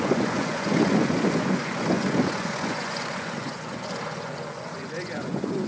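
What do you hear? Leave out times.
The Goodyear blimp's propeller engines running on the ground, mixed with the voices of people standing nearby.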